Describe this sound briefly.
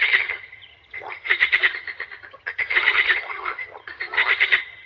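A chorus of pond frogs croaking.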